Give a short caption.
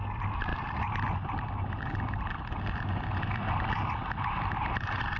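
Hurricane-force wind blowing across a ground-based storm probe's microphone: a constant rushing with low buffeting.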